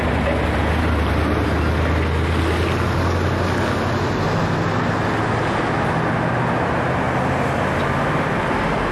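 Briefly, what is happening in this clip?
ND55 diesel locomotive approaching at low speed, its low engine drone growing stronger as it draws near, over a steady rushing noise.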